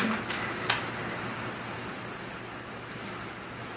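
Hands handling small objects on a workbench: a short scrape or knock, then two light clicks, all within the first second, followed by faint room tone.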